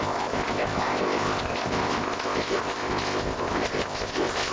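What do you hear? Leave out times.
Horses walking on a trail: a steady, dense patter of hoofbeats and small knocks.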